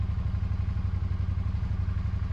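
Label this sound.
motorcycle engine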